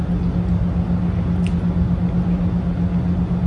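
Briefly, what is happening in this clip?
A steady low hum fills the room, with a few faint soft clicks and smacks of mochi ice cream being chewed.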